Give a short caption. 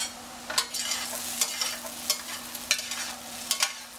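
Metal spatula scraping and turning home fries (diced potatoes and onions) in a stainless steel frying pan.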